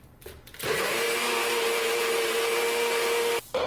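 NutriBullet personal blender running, blending a frothy milky drink: a loud steady motor whine starts about a second in and cuts off near the end, followed by a short second burst.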